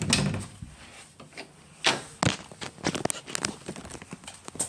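Irregular rubbing, rustling and knocks of a hand-held phone being carried about, with footsteps; the sharpest knock comes about two seconds in.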